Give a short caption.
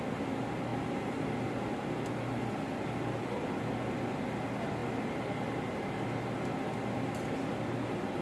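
Steady, loud drone of running ventilation machinery, an even hum with no change in pitch.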